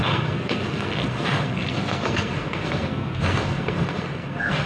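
Scattered light clicks and knocks over a steady low hum, with a rooster starting to crow near the end.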